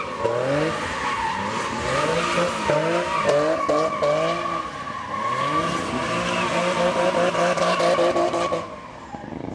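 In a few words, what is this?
drifting car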